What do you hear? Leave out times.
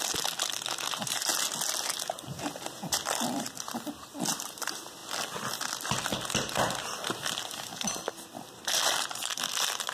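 Crinkling and rustling in several bouts with short pauses, as a puppy chews and wrestles a plush toy in a nylon dog bed.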